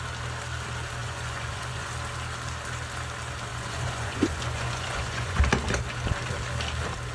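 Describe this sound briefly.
Mussels cooking in a wine-and-water sauce in a pan on a gas burner.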